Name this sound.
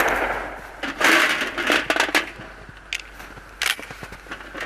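shotgun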